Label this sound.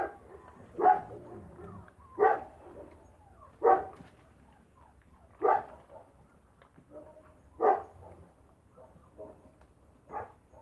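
dog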